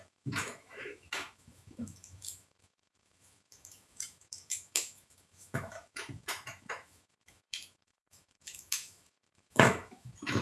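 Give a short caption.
Hard plastic K'nex pieces clicking and clattering as they are handled and set down on a wooden tabletop: a string of quiet, irregular clicks and taps.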